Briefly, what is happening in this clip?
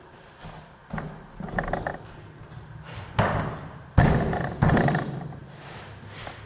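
Laminate floor planks being handled on a wooden workbench as their click-lock edges are pressed together: rubbing and sliding, with a few sudden knocks.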